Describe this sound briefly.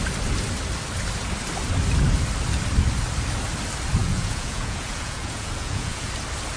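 Steady hiss of rain.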